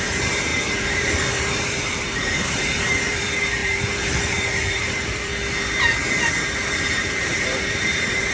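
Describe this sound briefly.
ECHO DPB-5800T battery-powered backpack blower running steadily, its fan giving a strong rush of air with a steady whine.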